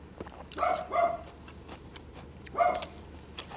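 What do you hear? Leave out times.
Close-miked mouth eating sounds: small crisp chewing clicks throughout.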